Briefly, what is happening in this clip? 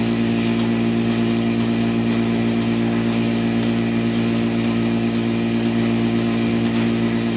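Goat milking machine running: a steady mechanical hum, with a few faint clicks and knocks from the milking units now and then.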